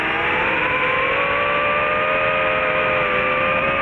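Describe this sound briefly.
DJI FPV drone's motors and propellers whining.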